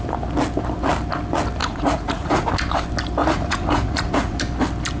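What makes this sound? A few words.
chewing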